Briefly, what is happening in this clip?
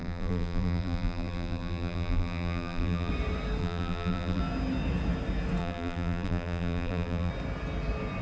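Heard from inside a tram.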